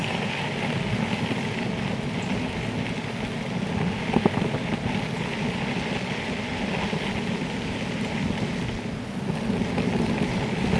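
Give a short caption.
Electric longboard's wheels rolling over a gravel trail: a steady rumble, with wind on the microphone.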